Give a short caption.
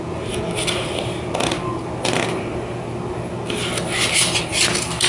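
Paperback book being handled: a hand sliding over the cover.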